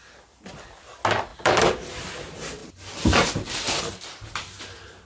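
Hard plastic CGC graded-comic slabs being handled: a few clacks and knocks as one slab is set down and the next is picked up from a stack, with shuffling and rubbing between them.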